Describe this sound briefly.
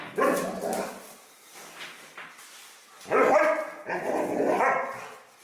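Rottweiler giving play barks, four drawn-out barks in two pairs.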